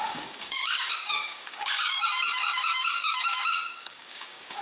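Squeaky dog toy squeezed over and over: a short burst of high squeaks, then a quick, even run of squeaks, about six or seven a second, lasting nearly two seconds.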